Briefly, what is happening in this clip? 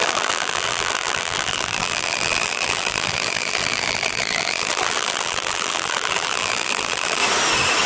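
Chainsaw cutting into a block of wood.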